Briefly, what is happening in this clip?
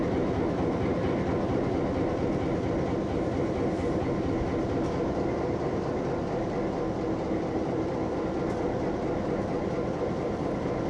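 Freight train moving on the rails behind an EMD SW-800 switcher locomotive: a loud, steady rumble of engine and wheels.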